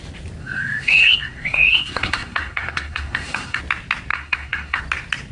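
A person whistling to call dogs: two short rising whistles, then a quick run of sharp clicks at about five a second.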